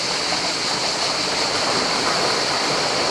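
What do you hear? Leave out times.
Sea waves washing in over rocks.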